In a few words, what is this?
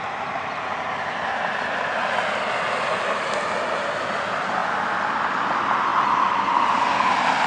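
jet aircraft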